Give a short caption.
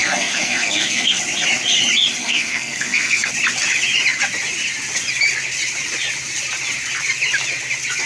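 A large flock of broiler chickens calling all at once, a dense, steady chorus of short cheeps and clucks.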